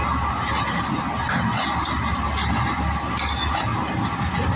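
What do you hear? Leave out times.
Metal spoon spreading za'atar paste over dough in a nonstick frying pan: faint, irregular clicks and light scrapes of the spoon against the pan.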